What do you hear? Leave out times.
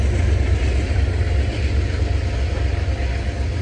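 Diesel freight locomotives approaching and passing.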